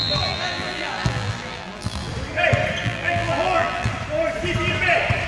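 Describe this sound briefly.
Basketball being dribbled and bounced on a hardwood gym floor during play, under voices from players and onlookers.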